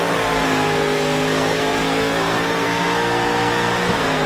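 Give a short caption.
Supercharged V8 of a VK Commodore held at high revs through a burnout, over the noise of its spinning rear tyres. Its pitch drops and climbs back several times as the throttle is worked.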